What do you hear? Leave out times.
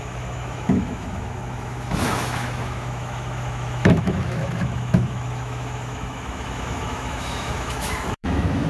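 Rear-loading recycling truck's diesel engine running while carts are emptied into its hopper, with repeated bangs of plastic carts knocking against the hopper rim.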